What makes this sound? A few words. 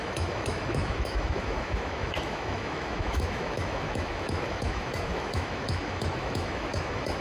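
knocking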